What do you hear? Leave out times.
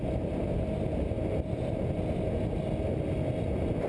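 Electric motor and propeller of a Skywalker 1900 RC plane running at steady throttle in flight, a constant whine over heavy wind rush on the onboard camera's microphone.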